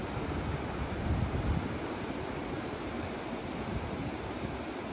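Whitewater rapids of a boulder-strewn mountain river, a steady rushing of water. About a second in, wind briefly buffets the microphone with a low rumble.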